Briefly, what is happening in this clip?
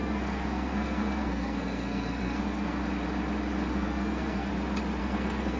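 Bobcat E10 mini excavator's diesel engine running steadily as it digs a trench.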